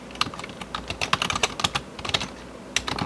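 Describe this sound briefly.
Typing on a computer keyboard.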